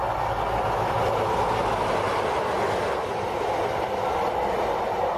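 Class 43 HST diesel power car passing at speed: engine rumble and wheel-on-rail noise building to a peak about one and a half seconds in, then slowly easing.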